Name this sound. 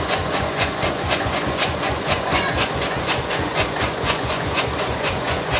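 tractor engine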